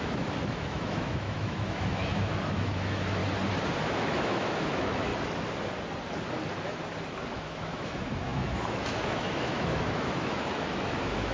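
Steady rushing noise of wind and sea surf.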